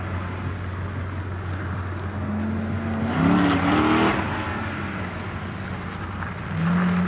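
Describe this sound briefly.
Chevrolet Corvette Z06 V8 engine pulling hard in repeated bursts and lifting between them, its pitch rising with each pull.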